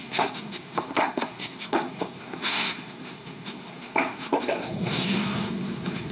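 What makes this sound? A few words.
dog puzzle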